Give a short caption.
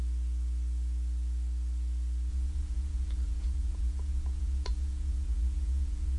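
Steady low electrical hum, with a few faint clicks over it.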